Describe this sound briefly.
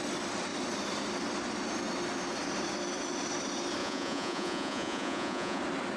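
Frecciarossa high-speed train moving slowly through the station, wheels squealing over a steady rumble.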